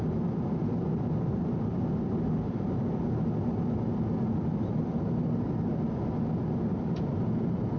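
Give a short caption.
Cabin noise of a Boeing 777-300ER with GE90-115B engines in cruise, heard from a window seat over the wing: a steady, even low drone of airflow and engines.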